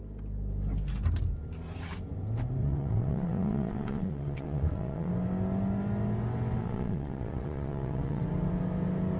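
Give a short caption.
A car engine accelerating hard from a standstill, its pitch rising through each gear and dropping at three gear changes.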